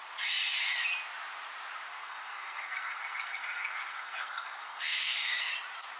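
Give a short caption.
Wild birds calling: a steady chatter of small birds.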